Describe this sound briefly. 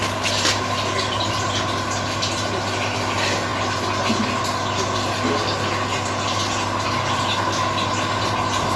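Aquarium aeration bubbling steadily underwater, with a steady low hum underneath.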